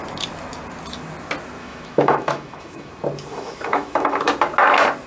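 Dismantled hand mixer parts (wiring, switch and motor armature) being set down and shuffled on paper over a wooden table: scattered clicks, light knocks and paper rustles, with the busiest, loudest run of clicks about three and a half to four and a half seconds in.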